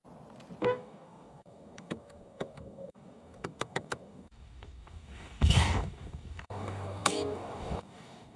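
Small mechanical sounds of car cabin controls being handled: a short tone about half a second in, a run of light clicks, then a heavier thump and a brief low hum near the end.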